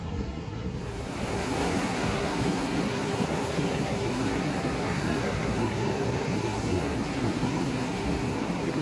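Surf from a calm sea: small waves breaking and washing ashore in a steady rushing noise that grows louder about a second in, with some wind on the microphone.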